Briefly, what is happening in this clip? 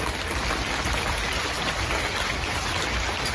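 Steady rain falling, a constant hiss with many sharp ticks of single drops.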